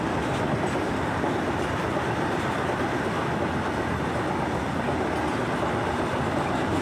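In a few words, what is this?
freight train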